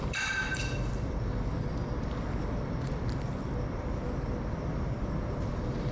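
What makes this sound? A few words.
ambient noise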